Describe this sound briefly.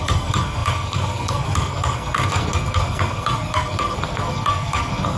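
Mini makeup brush washing machine running a rinse cycle, a small motor spinning water in the tub.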